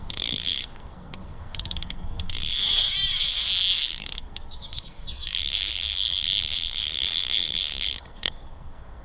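Fly reel's click-and-pawl drag buzzing in bursts as a hooked trout takes line off the spool, with a few short spurts and two longer runs, the click rate speeding up and slowing down.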